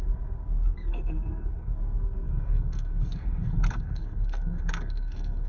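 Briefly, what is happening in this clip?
Car cabin noise while driving.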